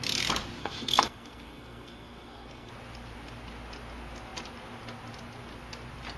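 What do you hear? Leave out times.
Ratchet wrench with a socket and extension turning out a bolt on top of a steering gearbox.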